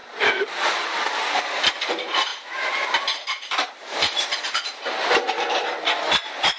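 Ceramic plates and dishes clattering and clinking as they are stacked and handled at a restaurant dish station, with several sharp knocks over a steady kitchen din.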